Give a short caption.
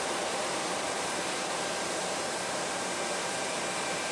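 Jet turbine noise at an airport apron.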